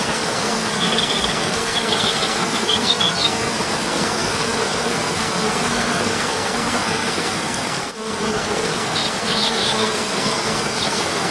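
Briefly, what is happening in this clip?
Waterfall rushing steadily under a constant high insect buzz.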